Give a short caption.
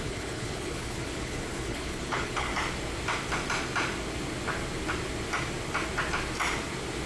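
Chalk writing on a blackboard.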